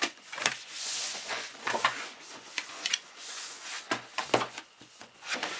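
Cardboard box being opened and handled: an end flap pulled open and the packing slid out, with scraping rustles of cardboard and several light knocks.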